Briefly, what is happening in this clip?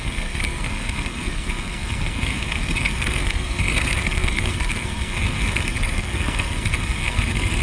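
Motorcycle cruising at steady road speed: a constant engine drone mixed with the rush and buffeting of wind on the microphone.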